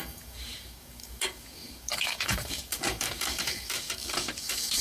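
Plastic clicks and taps from a hand handling the casing of an Admiral VHS VCR: a sharp click at the start, another about one and a half seconds in, then from about two seconds in a quick, irregular run of clicks.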